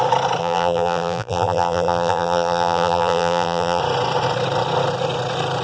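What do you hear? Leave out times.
Scroll saw running steadily, its reciprocating blade cutting through cherry wood.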